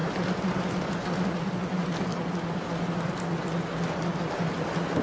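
Steady rain with scattered drop ticks, over a low steady hum that wavers between two close pitches.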